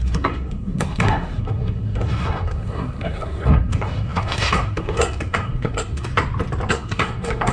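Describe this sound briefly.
Irregular clicks, knocks and clatter of metal parts and tools being handled while a winch in its cradle is fitted under the front of a truck, over a steady low hum.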